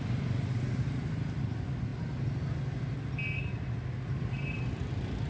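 Motorbike engine running steadily amid street traffic noise. Two short, high beeps come about a second apart in the middle.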